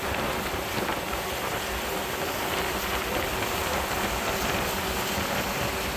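Tugboat under way: a steady engine hum under the rush of white churning wake, with wind buffeting the microphone.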